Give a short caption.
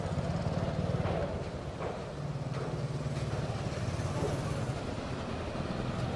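A steady low rumble with faint, indistinct voices over it.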